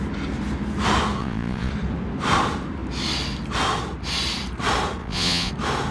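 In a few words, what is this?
breathing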